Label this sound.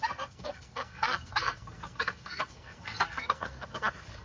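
poultry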